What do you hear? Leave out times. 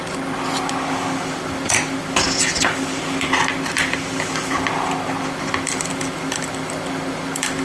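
Irregular light clicks, taps and short scrapes of a small metal prying tool working at a phone's broken back glass.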